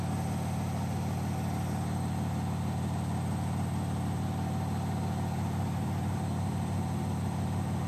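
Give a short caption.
Bush front-loading washing machine on its 1200 rpm final spin, the drum running at speed with a steady low hum that holds unchanged. The spin is extremely unbalanced.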